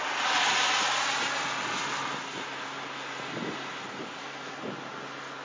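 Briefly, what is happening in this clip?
Cars passing close by on a two-lane road, each a rush of tyre and engine noise that swells and fades as it goes past. There are four pass-bys.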